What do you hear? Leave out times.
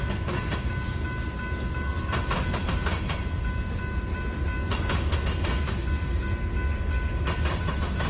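Union Pacific freight cars (tank cars, gondolas and covered hoppers) rolling past over a railroad diamond crossing: a steady heavy rumble with irregular wheel clacks as the wheels pass over the crossing, and a steady high ringing tone running over it.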